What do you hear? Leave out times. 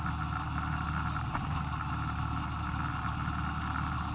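A vehicle driving along a road, heard from on board: a steady engine hum with road and wind noise.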